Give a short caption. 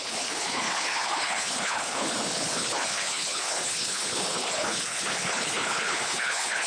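Pressure washer jet spraying water onto a car's windscreen, bodywork and wheel: a loud hiss that rises and dips as the spray moves.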